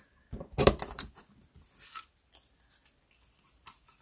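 Stampin' Up Banners Pick A Punch cutting the end of a cardstock greeting strip: a quick cluster of clicks and a snap about a second in as the punch is pressed, then faint paper rustling as the strip is drawn out of the punch.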